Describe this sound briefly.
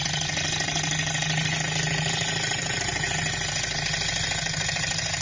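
Small model Stirling hot-air engine running steadily on its own, heated by a spirit lamp, its flywheel and pistons turning a small generator.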